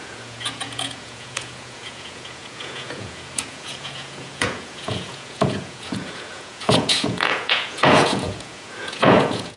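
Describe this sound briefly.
Wooden pieces and hand tools being handled at a workbench: irregular knocks, clicks and rubs.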